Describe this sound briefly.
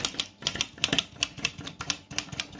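LEGO bricks clattering onto a wooden tabletop.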